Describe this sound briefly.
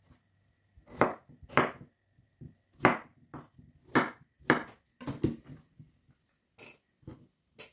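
Knife cutting raw potatoes into large chunks on a bamboo cutting board: irregular sharp knocks of the blade striking the board, single or in quick groups with short pauses between.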